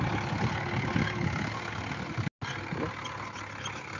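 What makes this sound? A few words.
tractor engine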